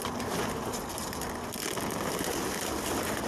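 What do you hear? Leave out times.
Brassica plant being wrenched from the ground: leaves rustling and stalks and roots cracking and tearing, with a few sharp snaps.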